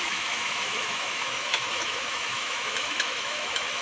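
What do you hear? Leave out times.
Banana halves frying in hot oil in a stainless steel pan.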